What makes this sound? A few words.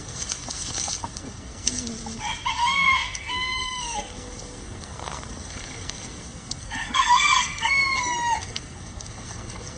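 rooster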